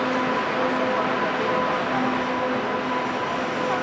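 Subway train moving through an underground station: a loud, steady rumble of wheels on rail, with a steady high whine and a lower hum that comes and goes.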